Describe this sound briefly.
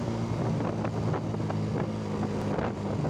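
Motorcycle engine running steadily while riding, its pitch shifting a few times, with wind buffeting the microphone.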